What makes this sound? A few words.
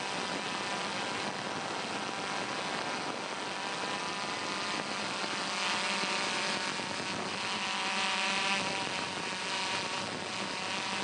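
motor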